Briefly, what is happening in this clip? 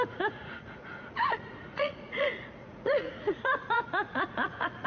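A person giggling in repeated fits of short, rapid laughing syllables, with pauses between the runs. A steady low hum sits underneath.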